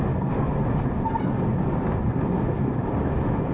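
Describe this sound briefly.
Onboard running sound of a Tokyu 9020 series electric commuter train with Mitsubishi full SiC-MOSFET traction inverters: a steady rumble of wheels on rail while the train runs.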